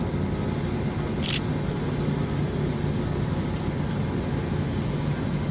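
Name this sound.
ship engine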